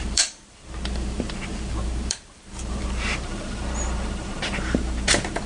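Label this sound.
ratchet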